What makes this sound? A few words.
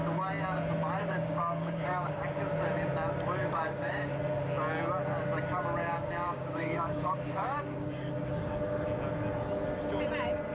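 motorboat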